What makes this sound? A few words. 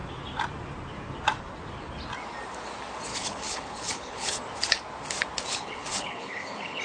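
pastry brush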